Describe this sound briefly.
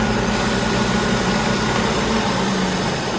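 Stainless-steel sugar grinding mill running with a steady motor hum.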